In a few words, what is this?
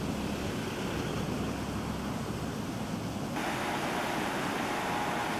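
river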